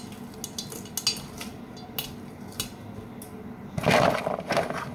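Scattered light clinks and taps against mixing bowls while salad is being put in and stirred, with a louder scraping clatter about four seconds in.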